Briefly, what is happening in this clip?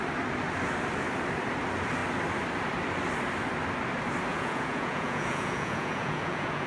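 Montreal Metro rubber-tyred train running along a station platform.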